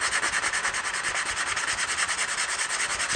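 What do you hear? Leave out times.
Sandpaper rubbed by hand over a laser-engraved wooden card, giving a quick sanding to the burnt engraving.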